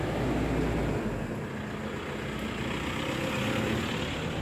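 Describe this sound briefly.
Road traffic going by.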